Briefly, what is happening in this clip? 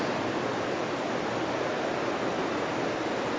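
Orics R20 rotary tray-sealing packaging machine running, a steady, loud noise that holds level without breaks.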